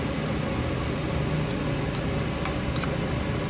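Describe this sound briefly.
A steady rushing hum runs throughout. Over it come a few sharp clinks of a metal spoon against a ceramic bowl as a sauce is stirred.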